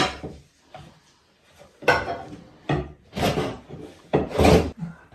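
Skirting board being prised and scraped off a wall with a metal bar: a series of about five rough scraping strokes, the loudest about one and a half seconds in and near the end.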